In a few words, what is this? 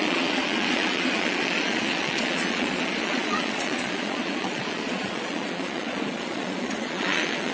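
background noise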